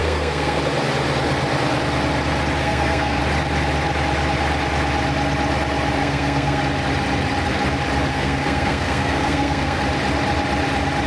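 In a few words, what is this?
car engine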